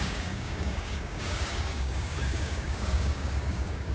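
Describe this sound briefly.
Freight train's covered hopper cars rolling past close by: a steady, loud rumble of steel wheels on rail, with a rushing noise that swells and fades several times.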